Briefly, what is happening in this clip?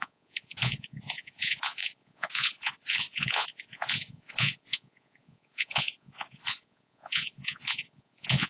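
Computer keyboard keys and mouse buttons clicking irregularly, in single taps and quick clusters, as the 3D software is worked by hand.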